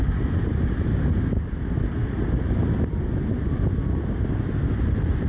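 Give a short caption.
Wind buffeting the phone's microphone: a loud, low rumble that swells and dips without a break.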